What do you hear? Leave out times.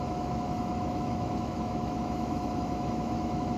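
Irisbus Citelis 18 articulated bus idling at a standstill, its Iveco Cursor 8 inline-six diesel running steadily with a constant high tone over the engine hum.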